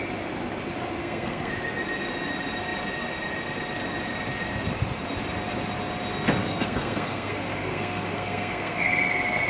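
Class 321 electric multiple unit at the platform as it gets ready to leave. Its equipment hums with steady tones, there is a sharp click about six and a half seconds in, and a short high beep sounds near the end.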